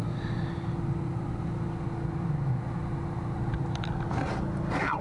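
A steady low mechanical drone with a constant hum runs underneath. About three and a half seconds in, a few light clicks and scrapes are heard as a hand works blind inside the wall cavity at a plastic wire clip.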